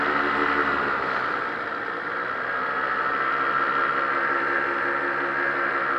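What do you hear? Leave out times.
Paramotor engine and propeller running steadily in flight, heard close from the pilot's own camera.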